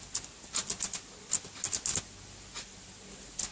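Computer keyboard keys being typed as a password is entered: faint, irregular keystroke clicks. There are a few spaced taps, then a quick run in the middle, a pause, and a few more taps near the end.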